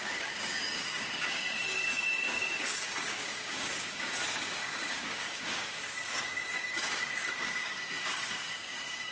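Freight train cars rolling past, clacking over the rail joints every second or so, with a steady high-pitched squeal.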